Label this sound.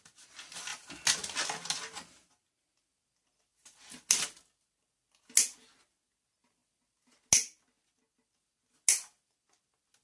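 drill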